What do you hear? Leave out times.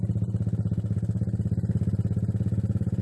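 Yamaha LC135 V1 moped's single-cylinder four-stroke engine, built to 'spec 62', running.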